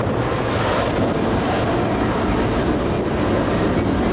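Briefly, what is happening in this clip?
Airbus A320's jet engines spooling up: a steady roar.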